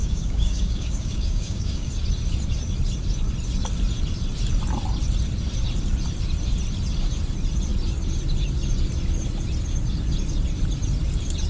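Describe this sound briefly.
Outdoor ambience.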